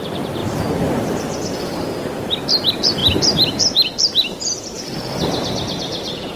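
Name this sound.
bird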